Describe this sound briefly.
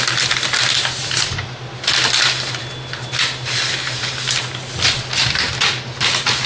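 Newspaper rustling and crinkling in quick, irregular bursts as a kitten scrabbles over and under the pages and a hand shifts the paper.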